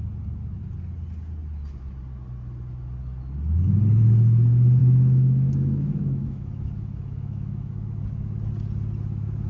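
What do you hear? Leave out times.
Straight-piped 5.7-litre HEMI V8 of a 2021 Dodge Durango R/T, heard from inside the cabin: a deep, steady exhaust drone while cruising.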